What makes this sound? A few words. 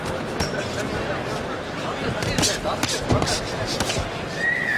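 punches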